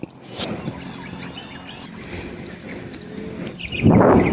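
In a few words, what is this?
air rifle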